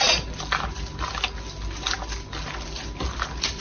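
A hand squishing and working eggs into flour in a plastic mixing bowl, with soft, scattered crackling and squelching. There is a sharper knock just after the start.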